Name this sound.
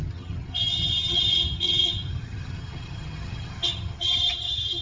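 car horn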